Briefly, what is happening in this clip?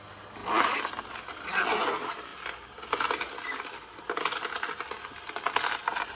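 Kuvings C7000 whole slow juicer running with a steady low motor hum.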